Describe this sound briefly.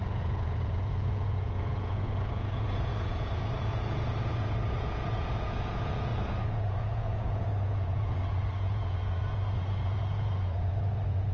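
Steady drone of a motorcycle engine with road noise, heard from on board while riding in dense city traffic, other motorbikes and cars running close by.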